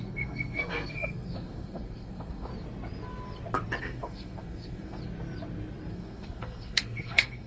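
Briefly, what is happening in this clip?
A francolin (teetar) calling.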